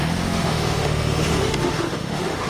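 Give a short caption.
Spectators' voices mixed with the steady running of 1/10-scale electric RC crawler trucks driving over dirt and rock.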